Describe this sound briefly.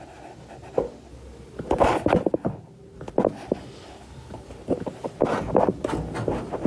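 Hands and forearm rubbing and knocking against the phone that is recording, heard as several short bursts of scratching and clicks with quiet gaps between.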